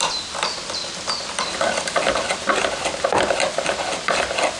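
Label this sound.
woodworking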